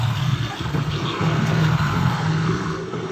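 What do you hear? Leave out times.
Pneumatic staple gun shooting staples into sofa upholstery fabric.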